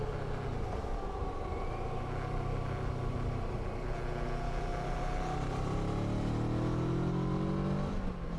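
Kawasaki Versys 650's 649 cc parallel-twin engine pulling under way with wind rush on the microphone. Its note rises steadily through the second half as the bike accelerates, dips briefly near the end, then picks up again at a lower pitch.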